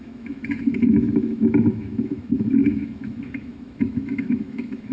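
Handling noise from a microphone as it is picked up and moved: irregular rubbing, bumps and light knocks.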